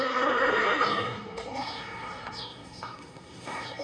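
A horse whinnying once, a long wavering call of about a second, with quieter voice-like calls and light hoofbeats after it.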